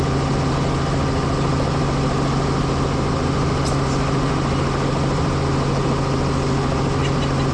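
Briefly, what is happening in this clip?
Helicopter engine and main rotor running steadily on the ground before takeoff, heard from inside the cabin as a loud, unchanging hum.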